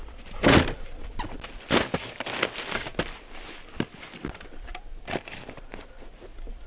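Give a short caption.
Gear being loaded onto a plastic pulk sled in snow, with boots crunching: a string of irregular thuds, scrapes and rustles as a heavy canvas duffel bag and a dry bag are set on the sled.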